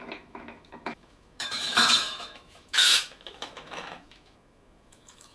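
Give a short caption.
A highball being mixed in a glass: sharp clinks of glass and ice, stretches of pouring.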